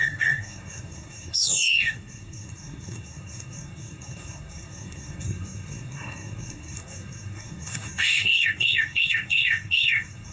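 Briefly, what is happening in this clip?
Caged male green leafbird (cucak ijo) calling in agitated 'ngentrok' bursts: short runs of four to seven fast repeated notes, broken by single sharp whistled sweeps.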